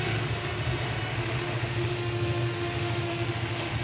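A truck's engine running steadily under way, heard from inside the cab along with road noise: a continuous low drone, with a faint steady whine over it in the second half.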